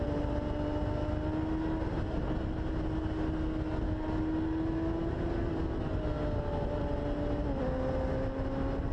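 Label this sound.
motorcycle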